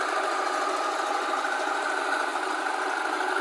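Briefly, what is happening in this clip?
Diesel engine of a JCB 3DX backhoe loader running under load as the machine pushes soil with its front loader bucket.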